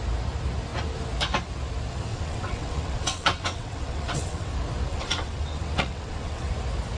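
Scattered sharp metal clicks and clinks of a hand wrench working the rear suspension adjustment bolts during a wheel alignment, several coming in quick succession around the middle, over a steady low shop hum.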